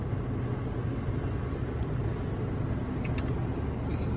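Steady low rumble heard inside a car, the engine and road noise of the car on the move, with a few faint clicks.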